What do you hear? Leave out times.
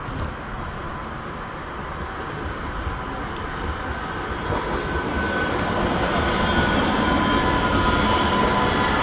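A red DB Regio electric multiple unit passing on the tracks.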